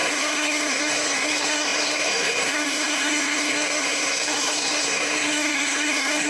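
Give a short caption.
CNC milling machine spindle running with a small end mill cutting a metal part, a steady, unchanging machine hum with a constant tone and continuous cutting noise.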